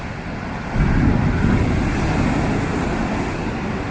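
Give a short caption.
Storm surf crashing and washing up the beach, mixed with a heavy low rumble of strong wind buffeting the microphone.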